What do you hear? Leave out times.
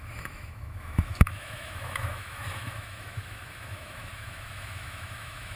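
Wind rushing over the camera microphone in paraglider flight: a steady rush with a low buffeting rumble that swells and eases, and a few sharp knocks.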